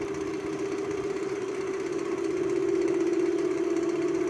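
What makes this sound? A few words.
motor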